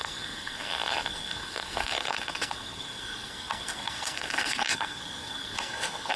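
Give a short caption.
Scattered sharp clicks and short bursts of rustling, most likely from a handheld camera being moved and gripped, over a faint steady high-pitched hum.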